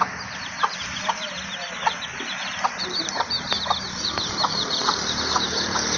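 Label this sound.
chicken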